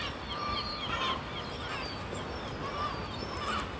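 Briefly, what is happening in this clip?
Birds calling in many short, scattered chirps over a steady low background noise.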